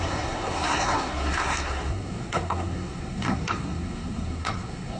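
Water poured from a glass into a pot, then a handful of sharp clicks as the buttons of an illy capsule coffee machine are pressed again and again, over a low steady hum. The machine is not responding to the presses.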